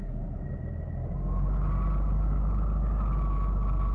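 Komatsu motor grader's diesel engine running under load as the machine works across loose rock. About one and a half seconds in it grows louder, with a steady high whine over the engine's low rumble.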